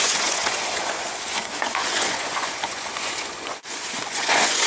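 Rustling and light clicking from handling a wire cage trap and a hessian sack being fitted over the trap's back door, with a louder burst of rustling near the end.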